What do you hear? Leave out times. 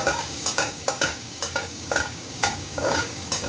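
A metal spatula knocking and scraping in a wok as garlic is tipped in from a bowl.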